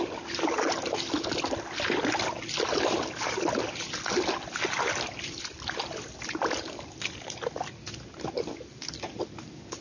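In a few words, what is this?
water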